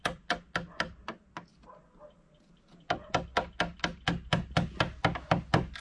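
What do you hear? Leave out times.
Hammer striking a wood chisel, chopping a mortise into a square timber post.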